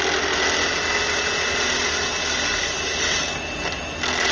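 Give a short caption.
Wood lathe spinning a holly pen blank while a hand-held turning tool cuts it, a rough hissing scrape of shavings coming off in long passes broken by several short pauses. A steady high whine runs beneath the cutting.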